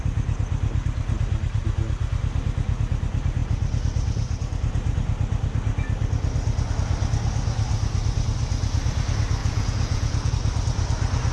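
Suzuki motorcycle engine idling steadily, a fast, even pulsing beat, while the bike sits stopped in traffic.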